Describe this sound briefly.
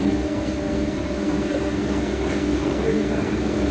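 Steady machinery drone: a constant low hum with a few fixed tones, holding level without a break.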